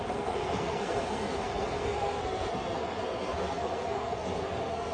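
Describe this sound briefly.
Rhaetian Railway electric passenger train running past on the Bernina line.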